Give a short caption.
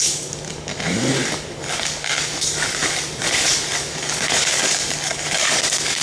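Clear plastic wrapping on a cardboard package crinkling and crackling in irregular bursts as it is handled and pulled off the box.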